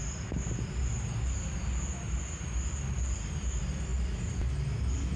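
Crickets chirping in a steady high trill that pulses about twice a second, over a constant low rumble, with one short knock near the start.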